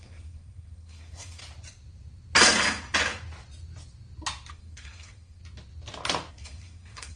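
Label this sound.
drill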